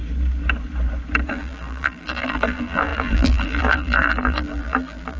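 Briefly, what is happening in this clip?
Water slapping and splashing against the hull of a small wooden sailing dinghy under way.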